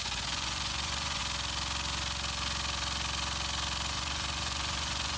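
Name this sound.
LEGO engine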